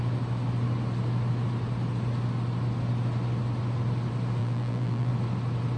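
Steady low mechanical hum with an even hiss over it, unchanging in pitch and level: the drone of an underground parking garage's machinery.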